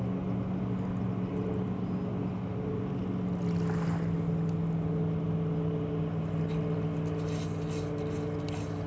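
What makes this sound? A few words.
engine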